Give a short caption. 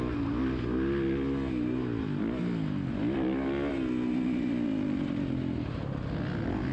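2023 Yamaha YZ450F's 450 cc single-cylinder four-stroke engine, revving hard as the dirt bike is ridden fast around a motocross track. The pitch rises and falls again and again with the throttle.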